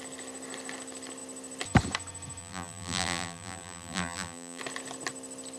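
Handling noises close to the microphone: one sharp knock about two seconds in, then short rustling sounds, over a steady low electrical hum.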